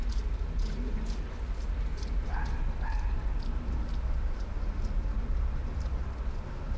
all the mornings of the ... - jan 17 2013 thu